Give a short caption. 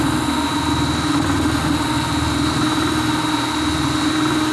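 DeWalt cordless drill spinning a countersink bit into the plastic cap at the bottom of a prosthetic socket's lock.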